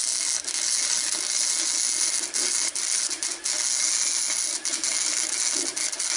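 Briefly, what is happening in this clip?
Electric arc welding on steel angle iron: the arc crackles and sputters steadily as a bead is laid.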